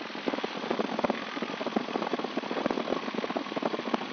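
Cessna 172's piston engine running at low taxi power, heard inside the cabin as a steady drone with a rapid, uneven crackle.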